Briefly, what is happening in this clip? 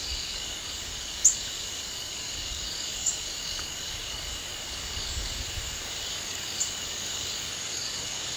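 Steady chorus of crickets and other insects, trilling on a few high pitches, with a few short, sharp high chirps from a bird.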